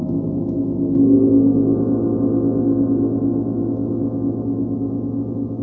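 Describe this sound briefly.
Large planetary gongs (Sun, Full Moon and Earth) sounding together in a continuous, shimmering wash of deep overlapping tones.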